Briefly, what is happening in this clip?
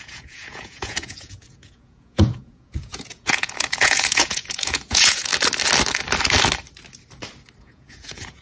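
Foil Magic.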